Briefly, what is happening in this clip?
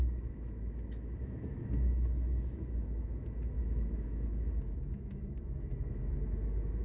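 Lada Niva driving through snow, heard from inside: a steady low engine and tyre rumble, with the engine note slowly rising and falling.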